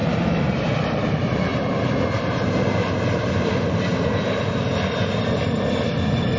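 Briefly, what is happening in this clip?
The twin jet engines of a UPS Boeing 767-300 freighter at takeoff power, climbing out and passing overhead.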